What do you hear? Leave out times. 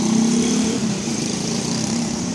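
A motor vehicle's engine running close by.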